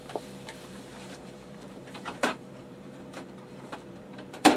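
Kitchen handling noises: a few scattered clicks and knocks, with a louder double knock near the end, over a faint steady hum. They are typical of a plastic container and a cupboard or fridge door being handled.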